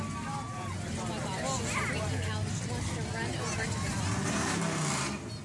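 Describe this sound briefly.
Hot rod engines running at low speed as the cars roll past, a steady low rumble.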